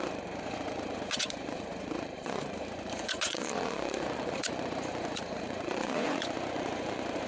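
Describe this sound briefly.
Dirt bike engine running continuously under way, revs rising and falling as it rides a rough dirt trail.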